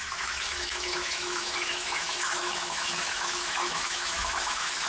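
A steamed whole chicken deep-frying in hot ghee in a pan, with a steady, crackling sizzle.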